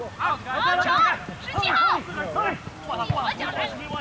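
Soccer players and people on the sideline calling and shouting to one another, the words not clear, loudest about a second in and again at two seconds. Two short dull thuds sound between the voices, one near the middle and one near the end.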